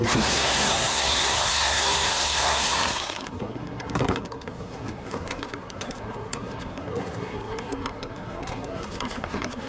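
A small power tool runs for about three seconds, then a single knock, followed by faint scattered clicks of tools being handled.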